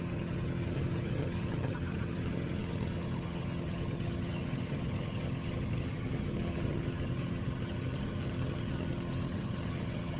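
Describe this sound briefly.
Fire-pump engine running steadily under load, driving water through a hose, with the hiss of the water jet.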